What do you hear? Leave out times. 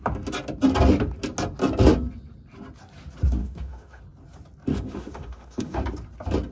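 Irregular knocks, clicks and rubbing as furnace parts and a flexible hose are handled and fitted inside the cabinet.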